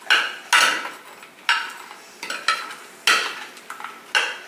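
Metal spoon clinking and scraping against a glass baking dish while sauce is stirred through pieces of chicken: about eight sharp clinks at uneven intervals.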